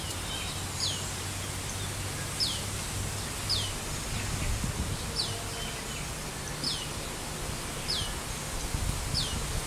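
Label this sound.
animal call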